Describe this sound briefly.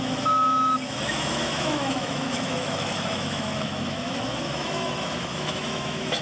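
JCB 260T tracked skid steer's diesel engine running while the machine drives, its pitch shifting as it manoeuvres.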